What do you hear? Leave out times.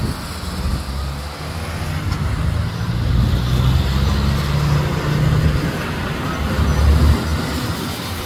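Outdoor city street noise: a loud, uneven low rumble of traffic mixed with wind on the microphone, swelling several times.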